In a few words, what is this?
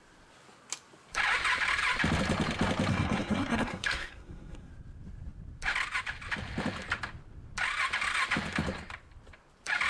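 motorcycle starter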